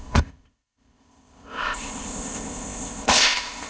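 Two sharp reports from a .22 Gamo Whisper Fusion Mach 1 break-barrel air rifle firing a pellet: the first, the loudest, under half a second in, the second about three seconds later with a short fading tail. Faint insect hiss lies beneath.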